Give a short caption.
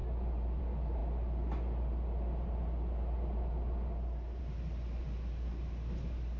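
Steady low rumble of an elevated rail car, heard from inside as it rides along.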